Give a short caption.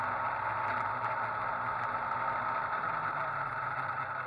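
Engine of an off-road side-by-side running as it drives over dirt, the revs rising and falling.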